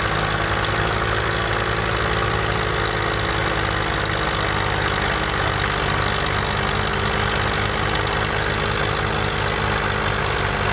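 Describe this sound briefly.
Vintage John Deere two-cylinder tractor engine running with a steady beat of separate pulses.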